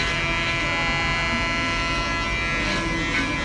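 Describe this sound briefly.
Panasonic electric hair clipper running with a steady buzz as it trims hair at the side of the head over a comb.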